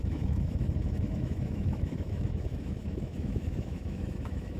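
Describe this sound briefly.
A fishing boat's engine running steadily with a low rumble.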